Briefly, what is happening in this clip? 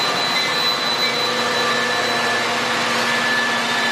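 Amtrak passenger train moving past a station platform: a diesel locomotive and its passenger cars give a steady rumble.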